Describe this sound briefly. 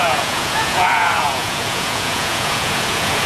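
Steady rushing noise of large shop fans moving air, with short snatches of voices talking a few times over it.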